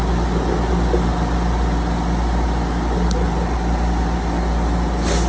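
A steady low mechanical hum with no change in pitch or level, and a faint tick about halfway through.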